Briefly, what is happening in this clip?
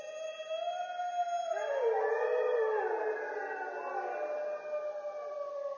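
Wolves howling in chorus.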